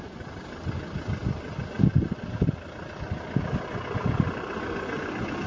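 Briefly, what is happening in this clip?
Safari vehicle engine idling steadily, with irregular low thumps on the microphone.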